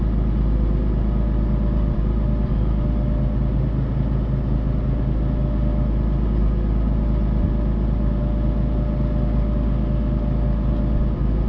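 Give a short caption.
Heavy diesel truck engine running steadily at constant speed.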